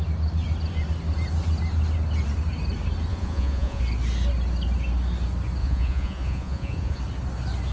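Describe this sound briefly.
A chorus of birds chirping and calling.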